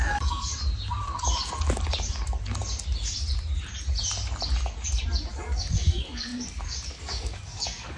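A young macaque's fingers rustling and picking through a man's hair close to the microphone, as faint scratchy clicks. Small birds chirp briefly and often in the background over a steady low rumble.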